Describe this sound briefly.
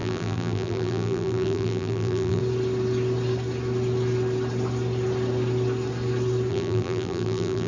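Late-1970s Maytag A806 top-load washer running: a steady motor hum over the sound of rushing water, with the pump working.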